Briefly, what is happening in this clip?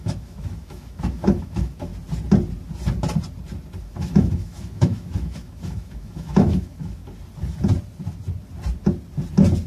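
Hands kneading and pressing bread dough on a wooden board: irregular soft thumps and slaps of dough against wood, with a few sharper knocks among them.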